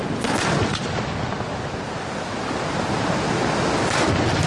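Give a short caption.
Aerial fireworks going off.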